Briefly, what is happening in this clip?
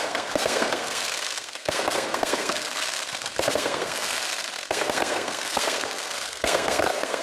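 Tank Buster 100-shot single-ignition firework cake firing.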